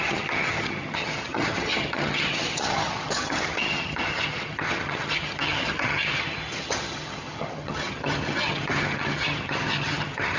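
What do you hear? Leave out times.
Chalk writing on a chalkboard: scratching strokes with many short sharp taps as the chalk meets the board.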